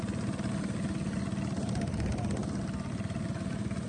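Small mini bike engine running steadily near idle, close by, with an even, fast firing pulse and a constant low pitch.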